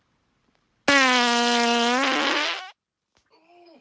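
A loud, steady-pitched fart lasting nearly two seconds, its pitch sagging slightly as it trails off. It is followed near the end by a short, fainter one with a wavering pitch.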